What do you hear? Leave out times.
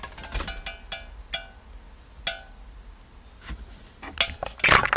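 Irregular clicks, knocks and rubbing from handling a dash cam and its mirror mount, with handling noise on the recording device.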